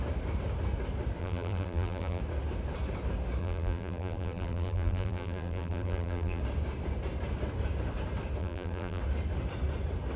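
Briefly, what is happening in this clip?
Freight train of open-top gondola wagons rolling past: a steady deep rumble with the clickety-clack of wheels over rail joints.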